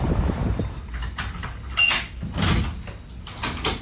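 A motel room door being unlocked and opened: a run of small clicks from the key and lock, a short high beep about halfway, then a couple of louder clunks as the latch gives and the door opens.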